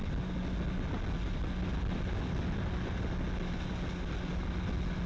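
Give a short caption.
Speedboat's outboard engine running steadily at speed, a constant hum under heavy wind buffeting on the microphone and the rush of the wake.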